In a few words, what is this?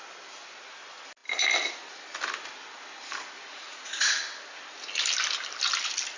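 kitchen sounds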